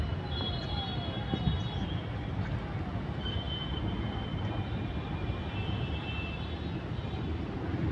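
Steady low outdoor background rumble, with faint high thin whistling tones a few times: once about half a second in, and again through the middle.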